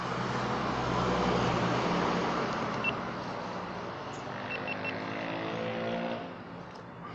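Motor vehicle engine running with road noise, a steady low hum at first. A second engine note climbs slightly over a couple of seconds before the sound fades near the end.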